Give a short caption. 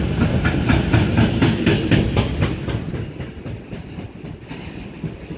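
A freight train of covered wagons rolls past, its wheels clacking rhythmically over rail joints.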